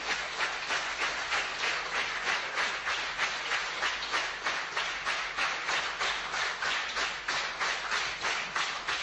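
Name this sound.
applause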